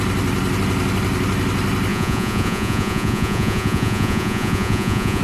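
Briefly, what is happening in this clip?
2013 Yamaha YZF-R1's crossplane inline-four being started.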